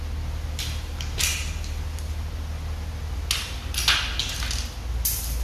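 Fishing rods being handled: a few short scrapes and clicks as rods are shifted and picked up, over a steady low hum.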